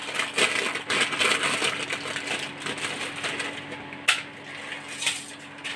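Plastic instant-noodle wrappers crinkling and rustling as they are torn open and squeezed, with dry noodles tipped and broken into a steel bowl of uncooked macaroni. A sharp click about four seconds in.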